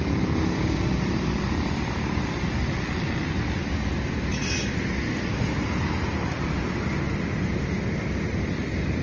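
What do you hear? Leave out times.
Road traffic on a busy street.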